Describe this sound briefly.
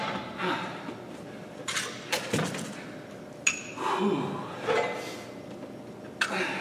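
Dumbbell clinking and knocking against a metal dumbbell set on the floor as it is picked up, set down and lifted, in irregular strikes.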